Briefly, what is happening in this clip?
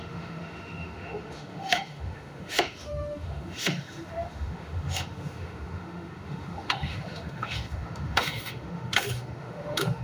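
Kitchen knife slicing a red onion on a ceramic plate.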